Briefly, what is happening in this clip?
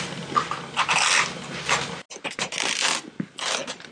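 Footsteps in plastic slippers on a parquet floor: light taps and knocks with several longer scuffing shuffles.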